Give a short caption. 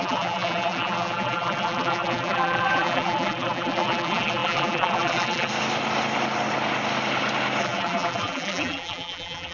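Off-road buggy's engine held at steady revs during a burnout, the rear tyre spinning in the dirt.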